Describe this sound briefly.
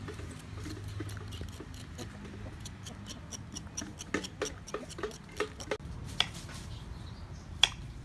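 Small kitchen knife working a fresh ginger root by hand: a run of small scraping clicks as the skin is peeled.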